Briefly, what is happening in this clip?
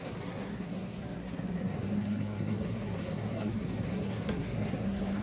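A car's engine and tyres on a gravel road heard from inside the cabin.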